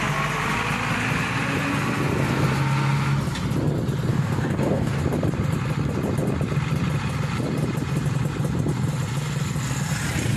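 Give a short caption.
Mitsubishi Colt Diesel truck's diesel engine running steadily as the truck drives along, hauling a combine harvester.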